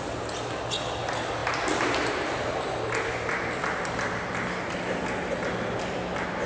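Table tennis balls clicking irregularly off tables and bats, many sharp ticks in no steady rhythm, over a murmur of voices and a steady low hum.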